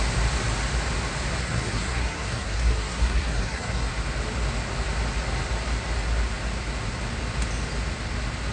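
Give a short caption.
Empty autorack freight cars rolling past: a steady noise of steel wheels on rail, heaviest in the low end.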